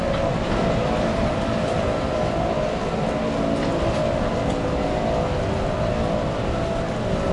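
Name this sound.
wind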